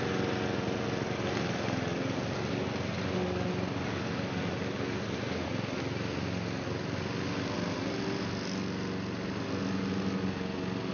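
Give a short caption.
Small petrol push lawn mower engine running steadily while it cuts grass.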